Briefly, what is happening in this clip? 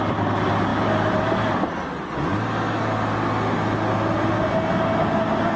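Case 1650M LGP crawler dozer's diesel engine running steadily under load as it pushes soil, growing louder as it nears.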